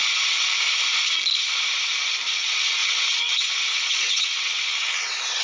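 FM radio static hissing steadily from a small oval speaker driven by an Arduino-controlled TEA5767 FM radio module and amplifier, with a few short chirps over it. The builder ties the chirps to the board lights flickering in step: the amplifier draws too much power from the Arduino's USB supply.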